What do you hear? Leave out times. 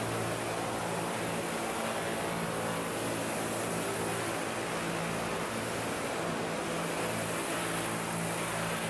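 Two large radio-controlled Vario CH-47 Chinook scale model helicopters flying, with the steady drone of their tandem rotors and drive under a strong high hiss.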